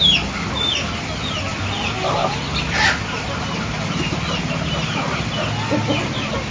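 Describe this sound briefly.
A flock of chickens calling while they feed.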